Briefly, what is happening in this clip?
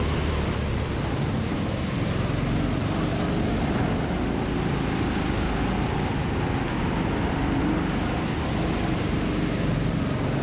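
Onboard sound of a go-kart running hard on a track, its engine note rising and falling with speed through the corners over a steady rush of noise.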